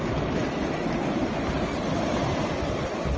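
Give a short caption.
Sea surf washing over a rocky shore, heard as a steady rush of noise.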